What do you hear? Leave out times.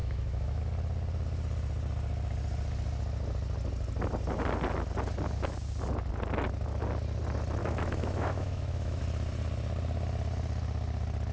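Harley-Davidson V-twin motorcycle engines running steadily at low speed.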